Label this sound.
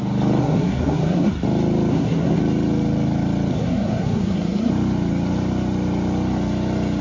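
engine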